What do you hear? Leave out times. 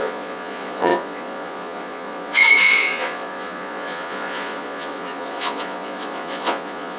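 Silicone spatula stirring thick cake batter in a glass bowl: soft squishing and scraping, with small clicks of the spatula against the glass.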